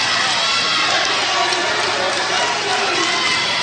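Basketball arena crowd noise: many voices blending into a steady din.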